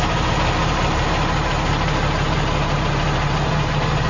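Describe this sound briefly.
A 2020 Freightliner M2 106 truck's engine idling steadily.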